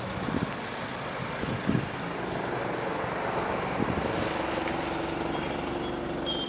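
Outdoor background noise with a distant engine running; a steady hum comes in about two seconds in, and the noise drops suddenly near the end.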